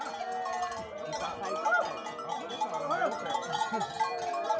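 Many cattle bells clanking together as a herd walks into a corral, mixed with men's voices calling out.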